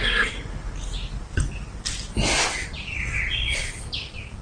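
Small birds chirping in short, scattered calls, with a sharp click about one and a half seconds in.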